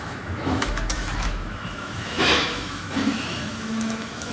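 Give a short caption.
Sparse key presses and clicks on a computer keyboard.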